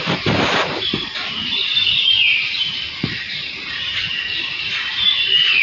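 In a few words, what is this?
bird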